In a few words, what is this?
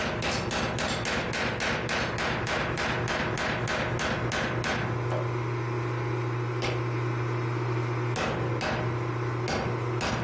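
power hammer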